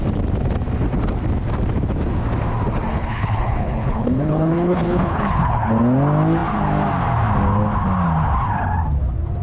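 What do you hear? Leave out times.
A Nissan 240SX's swapped-in VQ V6 engine, heard from inside the cabin, revving up and down under hard throttle while drifting.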